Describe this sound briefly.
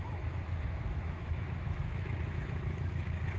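Passenger train passing close at speed: a steady rumble of carriage wheels on the rails.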